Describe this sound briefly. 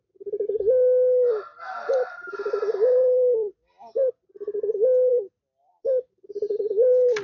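Puter pelung, a domestic ringneck dove, cooing over and over.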